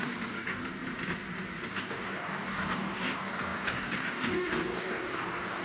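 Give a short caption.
H0-scale model trams running on the layout track: a steady small electric motor whine, with the wheels clicking over rail joints and points.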